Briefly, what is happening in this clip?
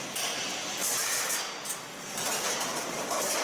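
Glazed step-tile roll forming machine running, feeding prepainted steel sheet through its rollers.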